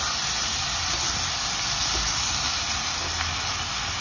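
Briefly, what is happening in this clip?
Cauliflower and vegetables sizzling steadily as they fry in a small iron wok over a wood fire, stirred with a metal spoon. Scattered sharp clicks come through now and then.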